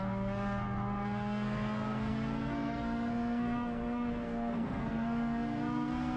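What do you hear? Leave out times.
Race car engine heard from inside the stripped, caged cabin under hard driving. The note climbs and drops back repeatedly as the car brakes and accelerates.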